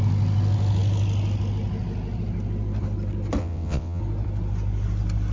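Supercharged V8 engine idling with a steady, deep rumble. Two sharp clicks come a little past halfway.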